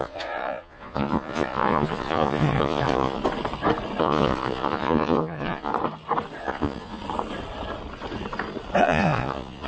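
Ragley Big Wig mountain bike rattling and clattering down a rough dirt trail, tyres rolling over roots and loose ground in a dense run of irregular knocks. Twice, about two and a half seconds in and near the end, the rider lets out a short grunt.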